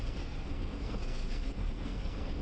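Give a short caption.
Loud interior noise of a KSRTC Sarige bus driving on the highway, heard from the front cabin: a steady engine drone with road rumble.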